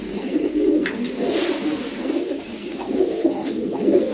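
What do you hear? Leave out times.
Domestic pigeons (Turkish play pigeons) cooing without a break, in low, overlapping coos.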